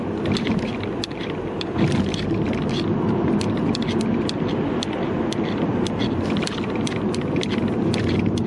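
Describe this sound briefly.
Steady car road and engine noise heard inside the cabin, with an irregular patter of small clicks from the camera's hanging strap knocking against it as the car moves.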